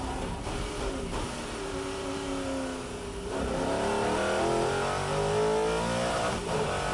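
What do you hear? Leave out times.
A Lola T70 MK3B's Chevrolet V8 racing engine heard from inside the cockpit, accelerating hard at full throttle: its note rises again and again, cut by a short break at each upshift.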